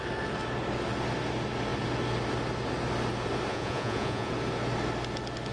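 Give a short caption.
Table saw running steadily with a constant motor hum, its blade cutting finger-joint notches in a hardwood hinge blank carried past it on a box-joint jig.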